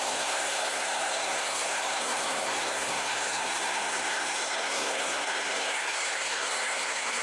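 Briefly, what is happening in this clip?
Eurocopter EC-135 T2 helicopter, twin turboshaft engines and Fenestron ducted tail rotor, flying overhead with a loud high whine over the rotor noise.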